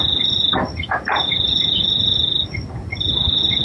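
A faint, high insect trill in long, even stretches, breaking off for about half a second after two and a half seconds and then starting again. A few faint soft knocks come about a second in.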